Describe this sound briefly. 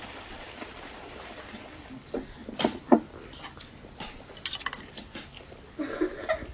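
Outdoor ambience with small birds chirping.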